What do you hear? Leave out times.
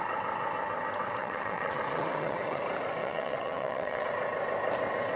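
The LESU Aoue 850K RC bulldozer's sound unit playing a simulated diesel engine idle through its small speaker as a steady hum. A few faint clicks come over it.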